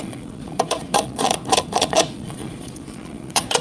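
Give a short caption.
X-Acto hobby knife blade scraping along the panel lines of a bare die-cast metal toy car body, cutting out old paint and deepening the lines.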